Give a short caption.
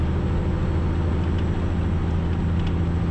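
Cab-over semi truck's diesel engine pulling hard through the gears, heard from inside the cab. The engine note and a high whine build up together.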